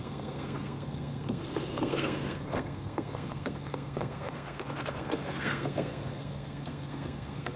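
Plastic plug-in wiring connectors of an LED grille light kit being handled and pushed together: scattered sharp clicks and rustling of wires, over a steady low hum.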